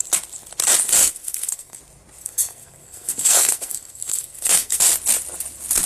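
Yellow packing tape being slit and peeled off a bubble-wrapped parcel, with the bubble wrap crinkling: a series of short, sharp ripping and crackling noises with brief pauses between.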